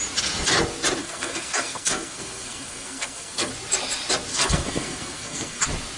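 Screw removal from a 3D printer's sheet-metal bottom panel: sharp clicks and taps of small screws and a hand tool being set down on a wooden workbench, with light rubbing and handling in between. The clicks come singly, about once a second, the loudest about a half and one and a half seconds in.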